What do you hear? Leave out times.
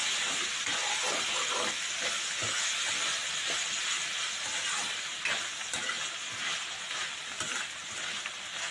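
Canned ground meat and sliced hotdogs sizzling in a frying pan while a spatula stirs them, with occasional clicks of the spatula against the pan.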